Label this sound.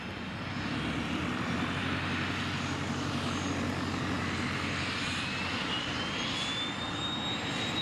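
jet engine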